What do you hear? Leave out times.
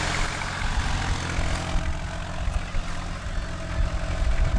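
AMC Eagle 4x4's engine idling steadily.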